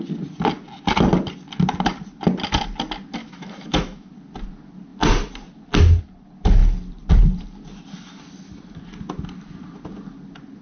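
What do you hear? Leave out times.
Clicks, snaps and knocks of plastic and sheet-metal parts as a UPS's battery door and front bezel are pressed back into place by hand.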